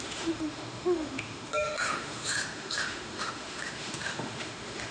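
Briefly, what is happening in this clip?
Eating noodle soup: chewing, with chopsticks and a spoon clicking against glass bowls in short, irregular taps.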